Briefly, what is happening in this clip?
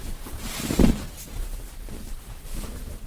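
Clothing and sheets rustling and shuffling under a dry massage over clothes, as the client's hip and leg are moved and pressed on a massage table, with a few soft thumps.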